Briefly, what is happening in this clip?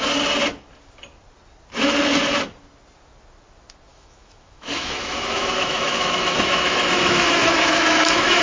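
Truck-bed log hoist motor running in three short bursts.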